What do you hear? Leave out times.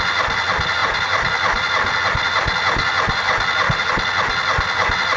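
Starter motor cranking a Nissan four-cylinder petrol engine with its injectors and ignition disconnected, so it turns over steadily without firing, in an even, rapid pulse. This is a compression test of the third cylinder, with the gauge in the spark plug hole climbing to about 15 bar.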